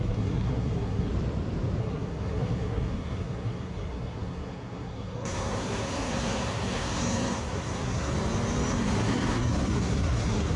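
Steady wind and surf noise. About halfway through the sound changes and a droning motor hum joins, its pitch wavering, then rising and falling near the end.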